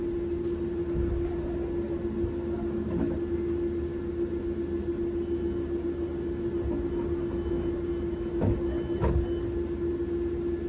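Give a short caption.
Inside a Solaris Trollino 18 trolleybus: a steady electrical hum from the drive runs throughout, while the low running rumble fades as the bus slows to a halt.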